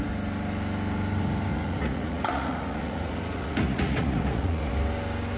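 Background construction-site noise: a steady engine drone runs throughout, with a few sharp knocks, one just after the start, one near the middle and one about three and a half seconds in.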